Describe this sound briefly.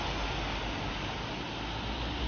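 Diesel coach bus driving off across a wet, puddled pavement. Its tyres make a steady hiss through the water over a low engine rumble.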